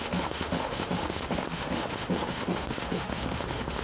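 Coarse abrasive cloth scrubbed back and forth by hand over a plastic lawn-tractor fuel tank in rapid, even strokes. It is roughening the surface around the leaking seam so that solder and JB Weld will bond.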